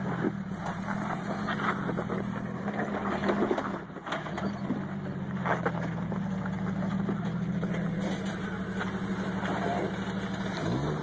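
Off-road Jeep's engine running at low revs as it crawls over sandstone ledges, with occasional clicks and knocks. Near the end the revs rise and fall twice.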